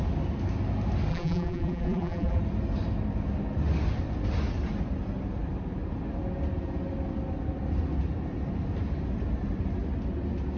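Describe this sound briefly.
Inside a moving Scania K230UB Euro 4 single-deck bus: its five-cylinder diesel engine runs with a steady low drone under continuous road and tyre noise.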